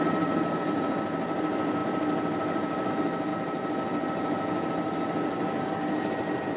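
Helicopter in flight, moving away: its engine and rotor make a steady sound, with a constant whine of several held pitches.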